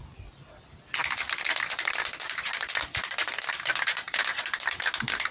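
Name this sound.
spray can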